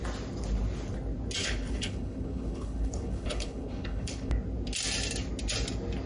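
Panko-crumbed raw chicken tenders being laid by hand into an air fryer basket: soft rustling and crunching of the crumb coating against the perforated basket, with a few brief louder scuffs, the loudest about four and a half seconds in.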